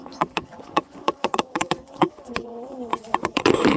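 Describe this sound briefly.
Handling noise from the camera being picked up and carried.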